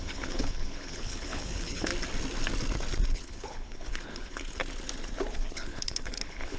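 Mountain bike riding fast over dirt singletrack: tyres rolling on packed dirt and leaves, with sharp rattles and knocks from the bike over bumps and a low wind rumble on the microphone. A brief high chirp sounds near the end.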